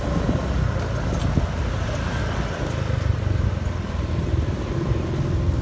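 Street traffic heard from a moving vehicle: a steady low rumble of engines and road noise.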